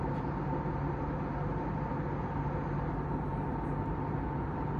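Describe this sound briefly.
Airbus A320neo cabin noise in flight, heard from a window seat beside the engine: a steady roar of engine and airflow with a constant low hum and a higher steady whine running through it.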